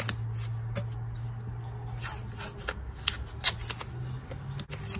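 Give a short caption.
Blue painter's tape being handled and pressed onto a blower motor's housing: crackly rustling with a few sharp clicks, over a steady low hum.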